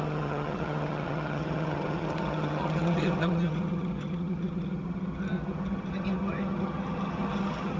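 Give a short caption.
Citroën DS3's 1.6-litre petrol engine heard from inside the cabin under hard acceleration.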